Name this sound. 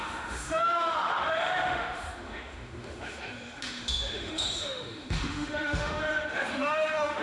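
clapping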